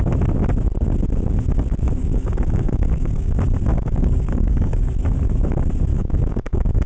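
Wind buffeting the microphone aboard a moving motorboat, mixed with the boat's engine and the rush of its churning wake, loud and steady. The sound drops out for an instant about two-thirds of the way through.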